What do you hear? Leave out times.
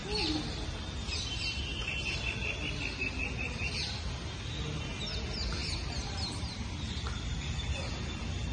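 Small birds chirping and twittering over and over, some calls coming as quick trills, over a steady low rumble.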